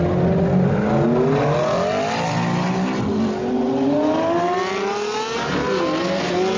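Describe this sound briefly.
Supercar engines pulling away one after another, each rising steeply in pitch through the gears and dropping back at every upshift, several cars overlapping.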